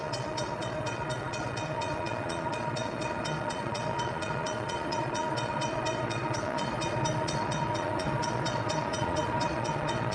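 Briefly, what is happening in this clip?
Railroad grade-crossing warning bell ringing rapidly and steadily, over a low rumble that slowly grows louder as a Bessemer and Lake Erie diesel train approaches the crossing.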